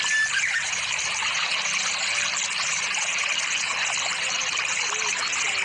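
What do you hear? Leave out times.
Steady outdoor nature ambience under trees: a continuous high hiss.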